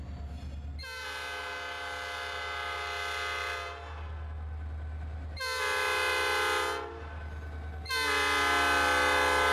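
Nathan AirChime P5 five-chime air horn on a Norfolk Southern EMD GP40-2 locomotive, sounding three blasts: a long one, a short one, then another long one. The passing diesel locomotives rumble steadily underneath.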